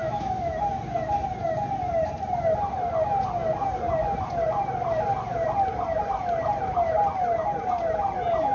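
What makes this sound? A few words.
siren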